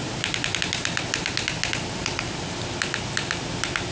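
Remote-control buttons clicking in quick succession, about eight presses a second for two seconds, then a few more near the end: a cursor being stepped key by key across an on-screen keyboard.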